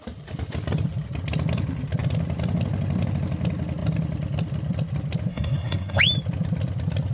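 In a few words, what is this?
truck engine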